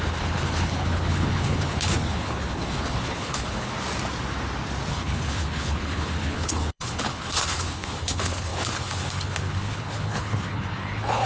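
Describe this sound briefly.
Rustling of a pop-up tent's nylon against leafy hedge branches, with scattered twig cracks and snaps as the tent is pushed and worked into the bushes, over a steady low rumble of road traffic.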